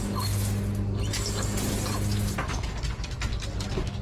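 Outdoor shower being worked at its metal valve handles: a steady low hum from the water plumbing cuts off about two and a half seconds in, with small clicks and squeaks from the handles.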